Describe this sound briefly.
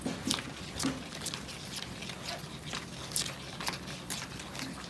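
Plastic spoons stirring and scraping sticky glue-and-detergent slime in plastic trays: faint, irregular wet clicks and squelches.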